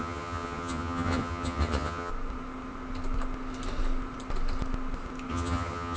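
Computer keyboard keystrokes and clicks, faint and irregular, as Blender shortcuts are pressed to extrude and scale mesh loops, over a faint steady hum.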